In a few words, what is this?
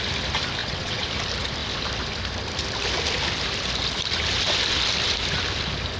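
water bubbles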